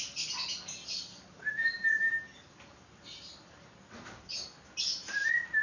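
Peach-faced lovebird giving short, high chirps, with two held whistled notes, one about one and a half seconds in and another near the end.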